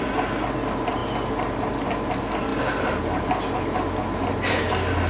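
Small mesh strainer tapped lightly with a spoon to sift coffee grounds: faint, quick ticking, with a short soft hiss of falling grounds near the end.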